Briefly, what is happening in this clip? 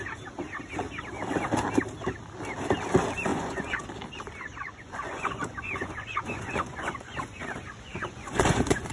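A flock of young white meat chickens clucking and chirping continuously.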